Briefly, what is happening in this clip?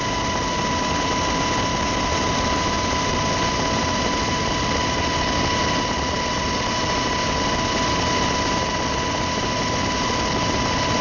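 Military helicopter in flight heard from inside its cabin: the even rush of the turbine engines and rotor, with a steady high whine layered over it.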